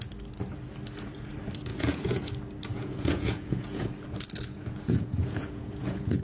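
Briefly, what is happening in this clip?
A cardboard parcel being unpacked by hand: rustling and crinkling of the packaging.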